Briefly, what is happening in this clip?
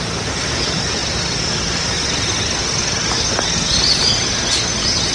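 Steady high-pitched drone of insects in the surrounding forest, with a few faint short chirps over it.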